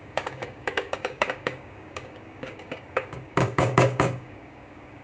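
Plastic blender jar being handled and taken apart: a run of small hard clicks and knocks, with a louder quick cluster of knocks about three and a half seconds in.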